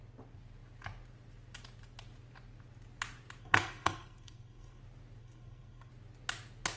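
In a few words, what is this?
prying tool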